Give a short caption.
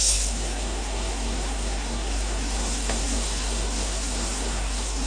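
Water spraying down onto lava rock and gravel in an unfilled aquarium.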